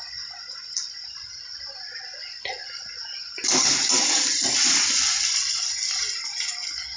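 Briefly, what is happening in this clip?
Onions and garlic sizzling steadily in hot oil in a kadai.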